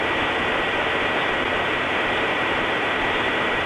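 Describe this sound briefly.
Steady faint hiss of the recording's background noise, with a thin steady high whine running under it; nothing else happens.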